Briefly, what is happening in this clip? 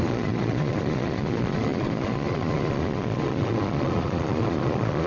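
Steady mechanical hum of ventilation fans, unchanging throughout, with a faint high whine held on two steady pitches.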